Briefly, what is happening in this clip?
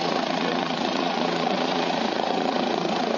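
A helicopter running steadily on the ground, its engine and rotor loud and unchanging.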